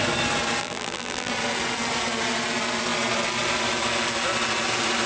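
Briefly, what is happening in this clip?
Tarot T960 hexacopter's six electric motors spinning 18-inch propellers, a loud, steady hum of many layered tones whose pitch wavers slightly.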